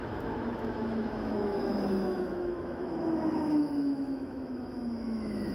Sound effects > Vehicles
A tram is slowing down speed, closing to a stop. Recorded in Tampere with a samsung phone.